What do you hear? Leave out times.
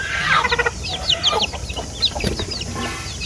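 A flock of young Aseel and Erode chickens peeping and cheeping continuously as they feed.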